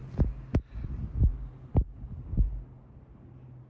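Five dull thumps, irregularly spaced through the first three seconds, over a faint low hum.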